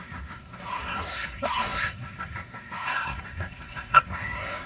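Birds calling: a string of short, pitched calls following one another closely. One sudden, much louder short sound comes about four seconds in.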